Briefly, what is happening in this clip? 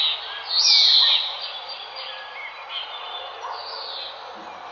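A chorus of wild birds calling and singing over a steady background hiss.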